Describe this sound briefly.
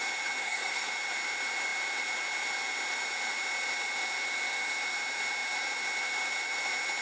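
Electric heat gun running steadily, its fan blowing hot air with a constant high-pitched whine.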